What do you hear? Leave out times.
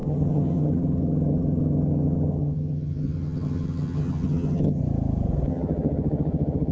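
Dual-sport motorcycle engine running on a gravel road, its pitch shifting several times as the rider changes gear and throttle.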